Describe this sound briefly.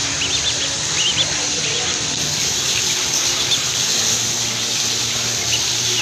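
Ducklings peeping: scattered short, high peeps, a few at a time, over a steady background hiss.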